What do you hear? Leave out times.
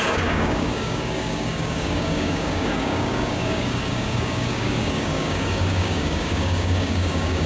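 Otis traction elevator running in its hoistway after its machine brake has released, heard from the landing as a steady low hum.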